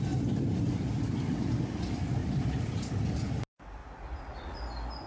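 Rain falling hard after a hailstorm, a steady rushing noise heavy in the low end. It cuts off abruptly about three and a half seconds in, leaving a quieter outdoor background with a few faint bird chirps.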